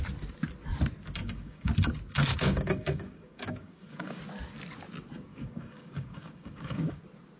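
Irregular knocks, thumps and clattering on a bass boat's deck as gear and the catch are handled, with a loud burst of rattling about two and a half seconds in and sparser knocks after that.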